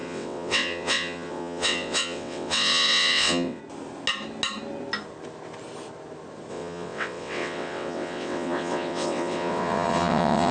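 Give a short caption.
Hand tools on a Honda R18 engine's cylinder head as its head bolts come out: quick runs of metallic clicks like a ratchet.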